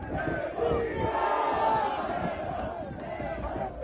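Wrestling crowd yelling and cheering, many voices overlapping with some long held shouts, swelling about a second in.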